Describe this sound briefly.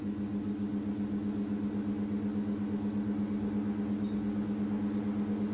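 Variable-speed electric blower running steadily at low speed: a hum with a fast regular pulsing.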